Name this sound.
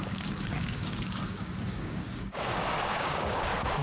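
stream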